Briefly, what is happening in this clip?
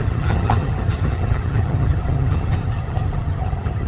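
KiHa 54 diesel railcar pulling away and receding.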